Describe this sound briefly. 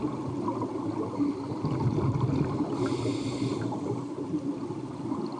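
A diver breathing through a scuba regulator underwater.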